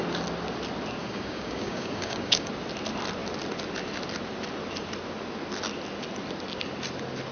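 Steady street traffic noise, with a few sharp clicks from handling a roasted suckling pig on a wooden board. The loudest click comes about two seconds in, and a low steady hum joins near the end.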